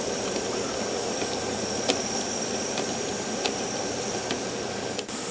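Minitrix N-scale Köf model locomotive and its silo wagons running along the track: a steady whir of the small motor and rolling wheels, with several faint light clicks from the wheels on the rails.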